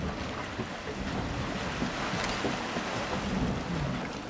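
Yellowstone's Dragon's Mouth Spring: boiling water surging and sloshing out of a steaming cave, with steam rushing out over a steady low churning.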